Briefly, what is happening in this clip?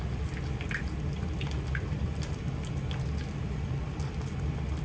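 Crab-stick and shiso spring roll shallow-frying in oil in a frying pan: a steady sizzle with scattered pops and crackles, over a constant low hum.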